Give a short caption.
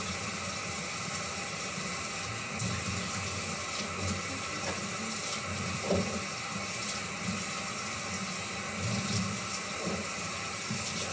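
Kitchen tap running steadily into the sink while hands are washed under it.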